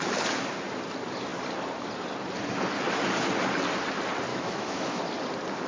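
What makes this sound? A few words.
ocean waves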